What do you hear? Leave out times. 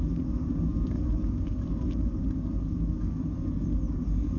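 Steady wind rumble on the camera microphone, with a faint hum of tyres rolling on a wet road, as a bicycle rides along.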